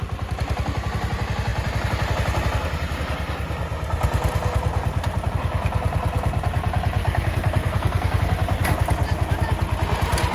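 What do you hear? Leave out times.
Two-wheel power tiller's single-cylinder diesel engine running as it drives along, with a fast, even chugging that swells in loudness a few times and some clatter from the machine.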